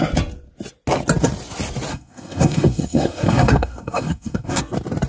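Thin steel ECU cover plate being pulled free from behind the floor carpet: irregular scrapes and clicks of sheet metal against metal and carpet, with short pauses between.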